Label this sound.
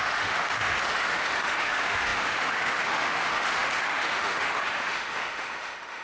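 audience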